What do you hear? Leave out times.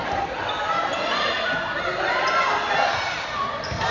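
Volleyball rally in a large gymnasium: several sharp smacks of the ball being struck by players, echoing in the hall, over the continuous chatter and shouts of a crowd of students.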